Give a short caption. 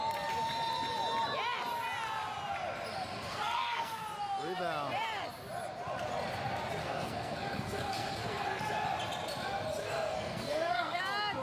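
Basketball game sounds in a large gym: a ball dribbling on the hardwood floor, sneakers squeaking, and voices of players and spectators, all echoing in the hall.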